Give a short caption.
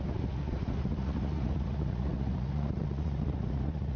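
Harley-Davidson Sportster S motorcycle's V-twin engine running at a steady cruising pace with an even hiss of wind and road noise, heard from on the moving bike.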